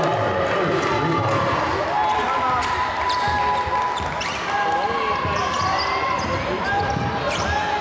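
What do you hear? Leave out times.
Game sounds of a live basketball game in a reverberant sports hall: players' and spectators' voices calling out, with the ball bouncing on the court floor.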